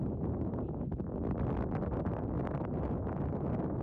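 Wind buffeting the microphone: a loud, steady rumbling noise with small gusty crackles.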